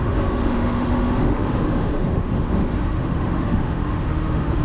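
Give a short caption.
Trail motorcycle engine running hard, its pitch rising and falling as the rider opens and eases the throttle, over a heavy rumble of wind and road noise.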